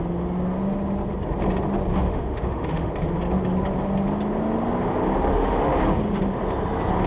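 Competition off-road 4x4's engine running under load, heard inside the cab, its pitch rising as it revs harder about halfway through, then easing off. Sharp knocks and rattles from the body and cage are heard over rough ground.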